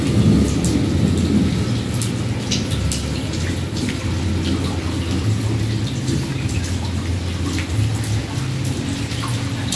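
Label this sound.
rumble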